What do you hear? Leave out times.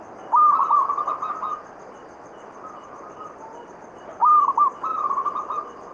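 Zebra dove (perkutut) cooing.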